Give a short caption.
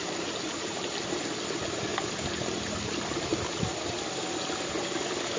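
Liquid poured from a bottle into the plastic tank of a knapsack sprayer: a faint, steady trickle.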